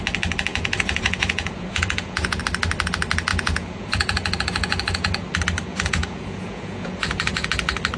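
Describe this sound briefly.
Typing on a GEONWORKS F1-8X V2 custom mechanical keyboard with factory-lubed Diamond Avalon switches on an aluminum plate and GMK keycaps, with no added dampening. Fast runs of keystrokes come in bursts.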